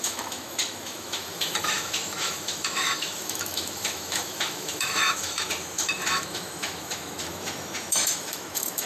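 Kitchen utensils and cookware clinking and knocking at a gas stove, in short scattered strikes, with one sharper knock near the end.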